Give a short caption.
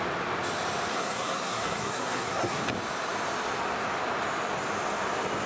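R-42 subway train standing at an elevated platform and starting to pull out: a steady rumble of running equipment.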